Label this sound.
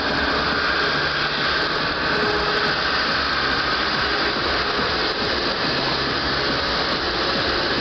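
car engine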